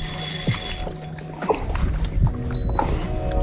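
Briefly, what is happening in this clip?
Spinning reel working under load while a hooked bass is fought: the gears whir faintly with scattered ticks from the reel.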